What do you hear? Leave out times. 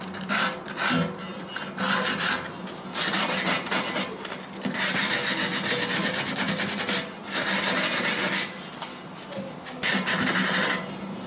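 A blade scraping the old finish off the back of a wooden mirror.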